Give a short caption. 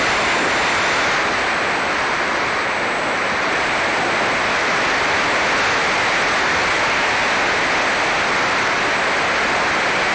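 Steady, loud rushing of airflow and pusher propeller on an action camera's microphone aboard a Mini Talon RC plane in flight.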